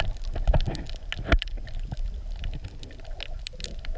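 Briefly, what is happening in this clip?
Muffled underwater sound picked up through a waterproof camera housing: a steady watery rush and low rumble, broken by scattered knocks and several clusters of louder thumps as the housing is bumped and moved.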